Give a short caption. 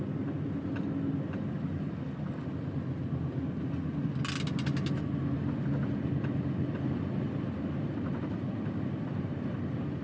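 Heavy truck's diesel engine running steadily on the road.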